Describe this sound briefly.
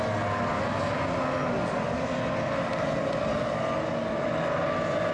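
Several 850cc-class racing boats' outboard motors running flat out, overlapping in a steady drone whose pitch drifts slowly up and down as the boats pass around the course.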